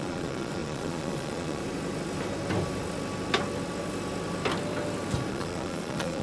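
JCB 3DX backhoe loader's diesel engine running steadily as the backhoe arm swings a loaded bucket, with a few sharp knocks in the second half.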